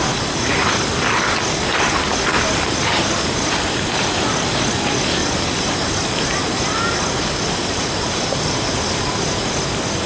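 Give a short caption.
Evening insect chorus, a steady high pulsing trill.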